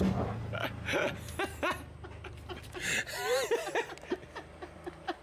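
A woman giggling and laughing in short bursts, with some squeals, over a low hum that stops near the end.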